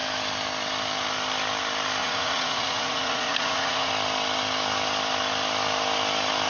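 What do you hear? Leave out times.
Motorized backpack crop sprayer running steadily as it sprays, with a steady motor note over a hiss. It grows slowly louder as it comes closer.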